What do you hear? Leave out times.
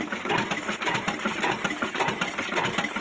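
Old 22 HP Ruston Hornsby single-cylinder horizontal diesel engine running steadily with an even, repeating beat.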